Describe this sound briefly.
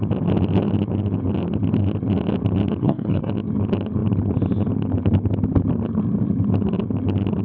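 Steady wind rush over the microphone of a bicycle-mounted action camera while riding, with road and tyre rumble and many small clicks and rattles from the bike.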